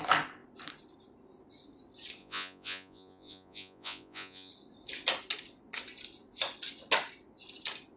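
A tarot deck being shuffled briefly, then a run of separate sharp card snaps and slaps, irregular and roughly two a second, as cards are pulled from the deck.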